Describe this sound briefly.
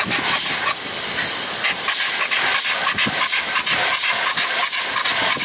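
Spray foam insulation gun hissing as it sprays polyurethane foam onto a wall, a steady high hiss that grows denser.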